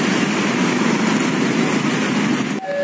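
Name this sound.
level crossing alarm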